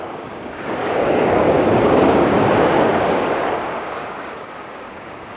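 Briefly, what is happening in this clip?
Sea waves breaking and washing up a shingle beach.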